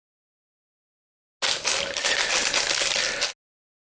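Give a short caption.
Small plastic Lego pieces clicking and clattering together as they are handled and gathered up, in a few short spells of rapid clicks with dead silence between.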